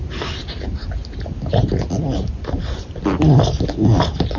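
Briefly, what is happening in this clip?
French bulldog licking another French bulldog's head and ear: soft wet licking and mouthing sounds.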